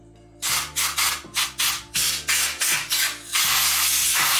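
Compressed-air blow gun blasting dust out of a chainsaw's internals: a rapid string of short hissing bursts starting about half a second in, then one longer continuous blast near the end.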